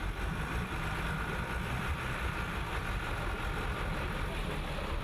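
Steyr 12M18 truck's diesel engine running steadily under load, with a faint steady whine, while a wheel turns in deep muddy water, churning it.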